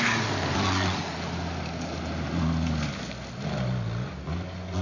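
Off-road race car's engine revving hard, its pitch rising and dropping several times with throttle and gear changes, over a hiss of tyres on loose dirt.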